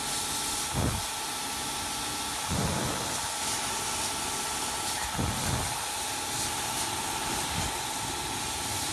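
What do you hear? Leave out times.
CO2 laser cutting machine at work cutting fabric.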